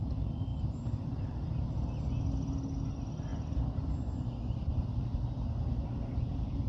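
Outdoor ambience dominated by a fluctuating low rumble of wind on the microphone, with a faint hum passing through briefly in the middle and faint bird chirps.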